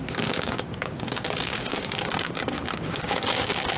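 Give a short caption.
Clear plastic bags crinkling as plastic model-kit runners sealed inside them are handled, with sharp clicks and taps of the plastic frames.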